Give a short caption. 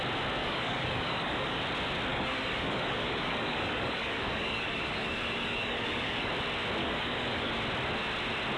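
Small radio-controlled airplane's motor and propeller, recorded from its onboard camera in flight: a loud, steady whine buried in heavy wind rush, its pitch shifting slightly a few times.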